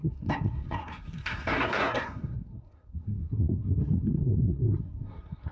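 Knocks and scraping from a broken frame being handled, loudest in a scrape about two seconds in; then a lower rumbling noise.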